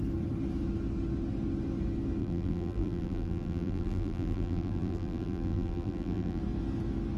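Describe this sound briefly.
Boeing 757 turbofan engines spooling up for takeoff, heard from inside the cabin.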